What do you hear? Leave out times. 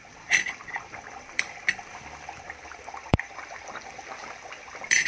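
Aloo puri frying in hot oil: dense, steady sizzling and bubbling, the puri just dropped in and still lying under the oil before it rises.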